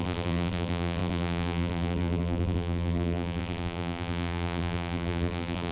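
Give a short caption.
Surf washing onto a sandy beach, mixed with wind buffeting the microphone.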